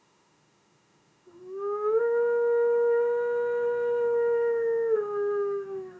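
A person imitating a wolf howl with their voice: one long howl starting about one and a half seconds in, sliding up in pitch, held steady for a few seconds, then falling away near the end.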